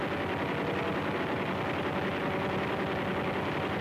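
Aircraft engine running loud and steady, a dense drone with a faint even pitch, on an old film soundtrack.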